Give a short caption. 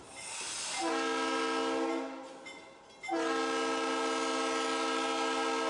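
GE B23-7 diesel locomotive under way, with engine and wheel-on-rail noise.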